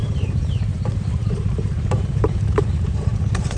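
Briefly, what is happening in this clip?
Cooking sounds: steady frying sizzle and stirring, with scattered sharp knocks and clicks of utensils over a low rumble.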